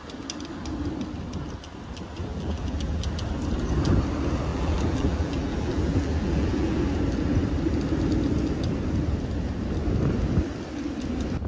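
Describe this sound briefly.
Wind buffeting the microphone on a ferry's open deck at sea: a loud, uneven rush and low rumble with scattered crackles, over the sound of the ship's wake.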